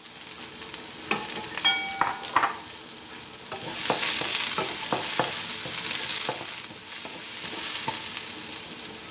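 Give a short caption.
Chopped onion and ginger sizzling in hot oil in a wok, stirred with a wooden spatula that scrapes and taps against the pan.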